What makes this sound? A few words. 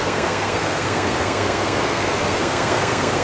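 rushing water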